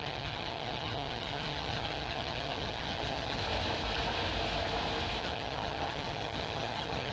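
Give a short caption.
Mandazi dough deep-frying in hot cooking oil.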